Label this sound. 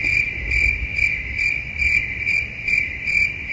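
cricket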